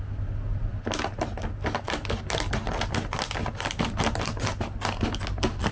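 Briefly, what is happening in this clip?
Foil-lined potato chip bag crinkling as it is handled and cut open across the top with scissors.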